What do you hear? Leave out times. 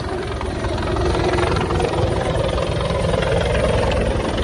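Patrol boat's engines running under way through rough sea: a steady low rumble, with wind buffeting the microphone.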